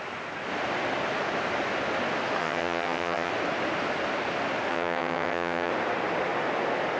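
Shallow brook flowing over rocks and riffles: a steady rush of running water that grows slightly louder about half a second in.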